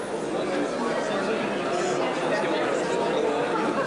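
Indistinct background chatter of many people talking at once, a steady murmur of a crowd with no single voice up close.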